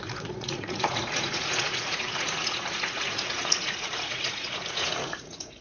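Cold water poured from a plastic measuring jug into a plastic storage box: a steady splashing stream that thins out and stops near the end.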